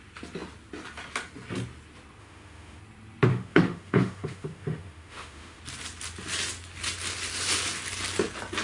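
A desktop computer case knocks against a wooden tabletop several times in quick succession as it is turned round, about three to four seconds in. Over the last three seconds a plastic bag crinkles and rustles as it is handled.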